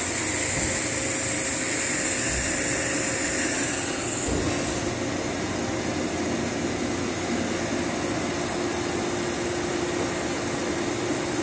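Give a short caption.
Steady mechanical hum and whir from a Doosan HP 4000 II horizontal machining center with its equipment running, carrying a steady low drone.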